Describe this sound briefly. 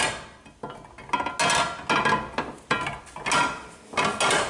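A metal frying pan being slid and tilted on the stovetop to spread oil across it, making irregular clattering and scraping.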